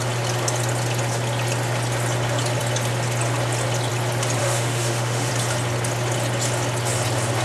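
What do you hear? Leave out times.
Aquarium filter running: a steady pouring, trickling rush of water over a constant low hum.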